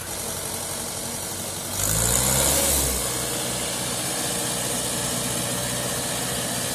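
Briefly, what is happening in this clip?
Mahindra 595 DI tractor's diesel engine running under load as it hauls a loaded trolley through mud.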